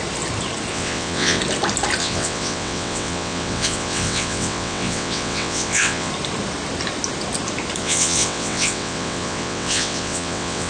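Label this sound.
pouring water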